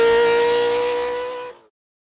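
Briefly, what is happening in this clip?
Formula 1 car engine at high, nearly steady revs.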